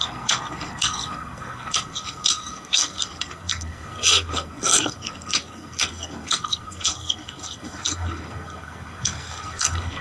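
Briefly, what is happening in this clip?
Close-miked chewing of a mouthful of rice and vegetables.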